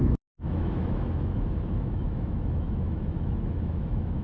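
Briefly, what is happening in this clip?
Steady road and engine noise inside a car's cabin at motorway speed.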